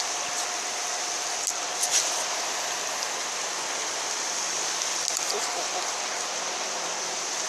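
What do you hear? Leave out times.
Steady rush of river water flowing below a hydroelectric dam.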